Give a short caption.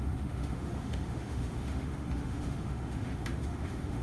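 A steady low rumble of background room noise.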